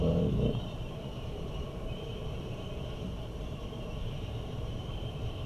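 Steady low rumble of room background noise with a faint, steady high-pitched whine, and a brief low hum of a voice at the very start.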